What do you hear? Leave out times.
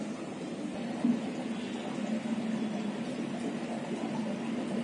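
Steady running-water and pump noise from aquarium filtration.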